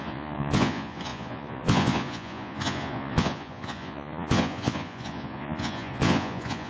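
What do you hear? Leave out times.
Aerial fireworks bursting overhead.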